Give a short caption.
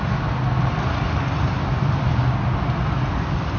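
Steady low drone of engines running, even throughout with no single event standing out.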